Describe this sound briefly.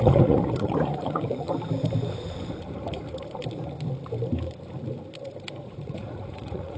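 Scuba divers breathing through regulators underwater.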